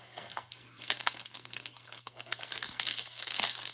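Foil wrapper of a Topps baseball card pack crinkling and tearing as it is pulled open by hand, the crackle getting louder in the last second or so.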